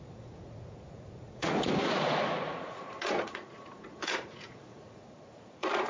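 A single shot from a Carcano M38 short rifle in 6.5mm, firing a cast-bullet load, about one and a half seconds in, with a long echoing tail. About a second and a half later comes one click and then a second one: the bolt worked open and closed. About five and a half seconds in there is another sharp, loud clack with a shorter tail.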